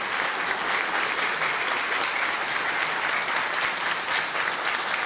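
Audience applauding, a dense and steady clapping with no let-up.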